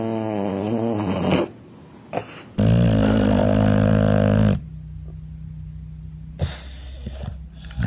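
Sleeping dogs snoring: three long, loud snores, the first from a black-and-white puppy and the later two from an English bulldog.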